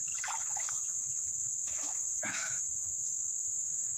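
Steady high-pitched drone of insects, with a few small splashes and trickling water as a fishing net's line is pulled by hand through the water.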